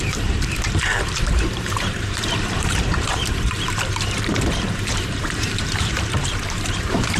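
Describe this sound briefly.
Sea water lapping and slapping against the hull of a boat at sea, with irregular small splashes and ticks over a steady low rumble.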